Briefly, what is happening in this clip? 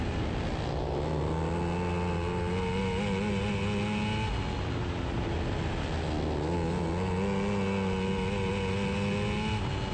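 450cc four-stroke single-cylinder outlaw kart engine at racing speed, heard onboard.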